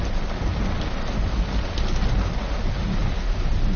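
Heavy rain falling on a car's roof and windshield, heard from inside the cabin, with a steady low rumble under it and faint scattered drop ticks.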